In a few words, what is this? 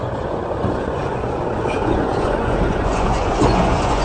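truck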